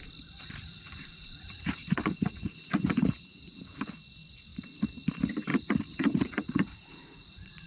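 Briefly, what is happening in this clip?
Footsteps on a muddy bank, coming in several bursts of quick steps with pauses between, over a steady high chorus of insects.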